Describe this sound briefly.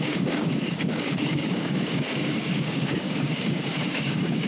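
Wind rushing over the microphone of a camera riding on a mountain bike, with uneven buffeting and many short knocks and rattles from the bike.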